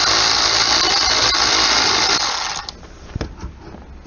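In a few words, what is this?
electric ratchet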